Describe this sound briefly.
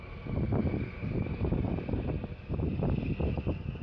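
Wind buffeting the microphone in uneven gusts. Under it runs a thin, steady high whine that slowly rises in pitch.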